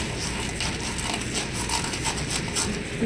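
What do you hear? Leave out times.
Sterile glove being pulled onto a hand: faint crinkling and rustling of the glove material as the fingers work in.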